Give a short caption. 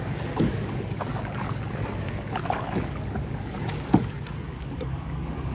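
Water lapping and splashing around a plastic sit-on-top kayak as it is paddled, over a steady low rumble of wind on the microphone.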